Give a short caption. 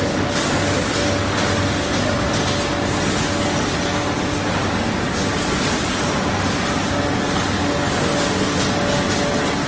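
Ice cream stick-bar production line running: conveyors and flow-wrapping machines give a steady mechanical drone with a constant hum.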